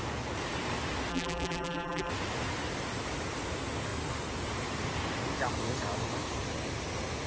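Fast mountain stream rushing over rocks in whitewater rapids, a steady, even rushing of water.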